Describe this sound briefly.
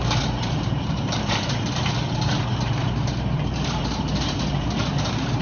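Shopping cart rolling across a store floor, a steady rumble with frequent small rattles and clicks, over a steady low hum.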